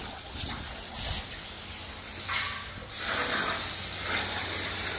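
Hypertherm Powermax plasma cutter on a CNC table cutting steel sheet: a steady, loud hiss of the plasma arc and air. The hiss cuts out briefly about two and a half seconds in and starts again.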